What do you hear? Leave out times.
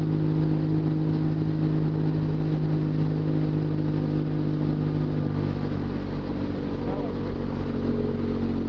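Motorboat engine running at a steady towing speed.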